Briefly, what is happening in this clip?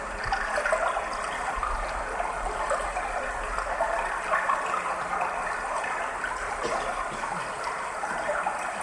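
Steady rushing of running water, an even flowing wash with small fluctuations.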